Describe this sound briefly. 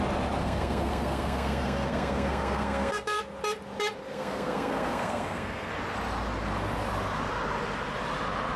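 Heavy diesel lorries and cars passing close by on a highway, the traffic noise swelling and fading as vehicles go by, with a vehicle horn sounding.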